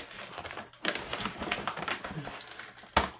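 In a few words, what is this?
paper bag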